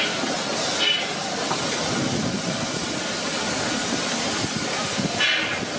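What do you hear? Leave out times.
FS Class 625 steam locomotive moving slowly, its steam hissing steadily. Three pairs of short, sharper bursts of hiss stand out over it.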